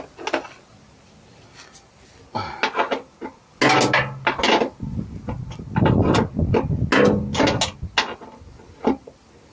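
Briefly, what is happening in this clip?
Irregular knocks, clunks and rustling from hands and a fleece sleeve working right against the microphone.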